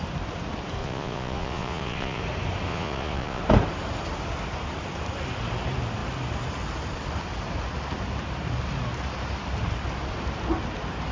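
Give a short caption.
Steady outdoor vehicle and traffic noise.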